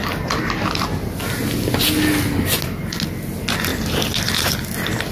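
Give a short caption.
Small plastic toy vehicles and figures being handled and pushed about by hand.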